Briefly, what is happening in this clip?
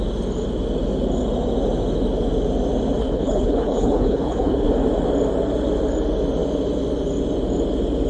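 Steady low rumble of wind, with crickets trilling faintly above it in an even high tone and scattered higher chirps.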